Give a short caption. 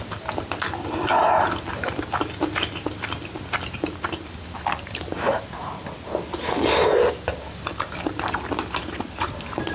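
A person eating spicy noodle soup close to the microphone: wet chewing and small mouth clicks throughout, broken by several louder slurps of noodles.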